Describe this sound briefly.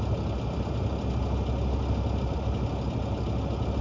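Heavy diesel engine idling steadily: an even, low rumble that does not rev or change.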